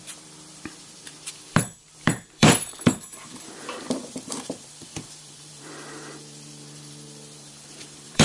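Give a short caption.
A poly maul strikes a steel hand punch, driving holes through a leather belt strap.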